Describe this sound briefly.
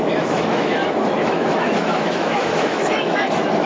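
Vintage R1/R9-series IND subway train running through a tunnel, heard from inside the car at the front window: a loud, steady rumble of wheels on rails and car noise with no let-up.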